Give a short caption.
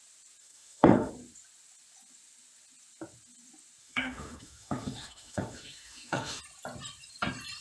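Kitchenware clinking.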